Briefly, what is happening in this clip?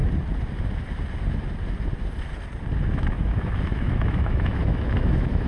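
Heavy wind rush and buffeting on a helmet-mounted GoPro Hero 3 Black's microphone as a Specialized Enduro mountain bike descends fast, over the rumble of tyres rolling through dry leaves and dirt. Occasional sharp clicks cut through the rush.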